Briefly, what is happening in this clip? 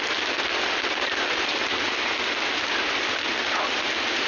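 Steady hiss of rain falling on forest foliage, with scattered small drip ticks. A few faint short bird calls come through.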